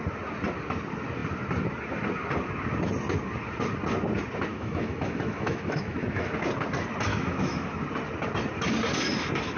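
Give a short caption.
Riding in an open gondola car of a heritage train.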